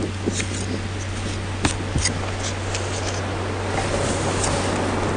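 Stainable wood filler being pressed and scraped into a lag-bolt hole in carved cherry wood with a wooden stick: soft scraping with scattered small clicks, over a steady low hum.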